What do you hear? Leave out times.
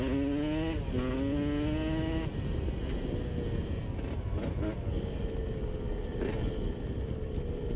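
1992 Honda CR125's two-stroke single-cylinder engine being ridden.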